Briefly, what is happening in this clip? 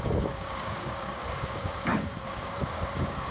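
Dresser 520B wheel loader's diesel engine running as the machine moves and comes to a stop.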